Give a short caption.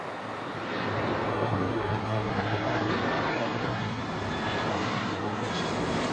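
Boeing 737's twin CFM56 jet engines as the airliner passes low overhead on final approach with its landing gear down.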